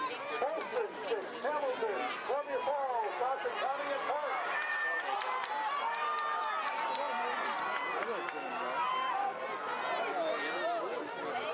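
Spectators shouting and cheering runners on during a hurdles race, many voices overlapping and yelling at once.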